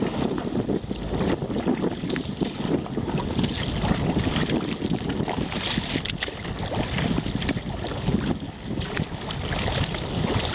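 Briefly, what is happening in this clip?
Wind buffeting the microphone on a sea kayak's bow, with choppy waves splashing against the hull in rough water.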